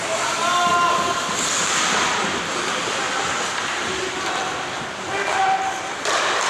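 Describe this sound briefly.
Ice hockey game sound in an indoor rink: spectators' voices and shouts over skate scrapes, with a few sharp knocks of sticks, puck and boards.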